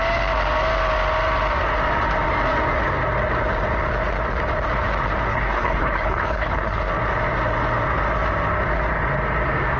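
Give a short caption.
A 410 sprint car's methanol V8 heard from the onboard camera at racing speed.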